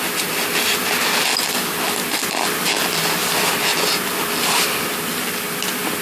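Handling noise from fingers rubbing and scraping on a crochet-covered glass bottle as it is turned in the hand: a short cluster of rough scrapes in the middle, loudest about two and a half seconds in, another near five seconds and a few faint ticks later, over a faint steady hum.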